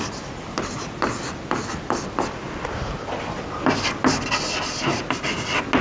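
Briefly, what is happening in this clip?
Chalk writing on a blackboard.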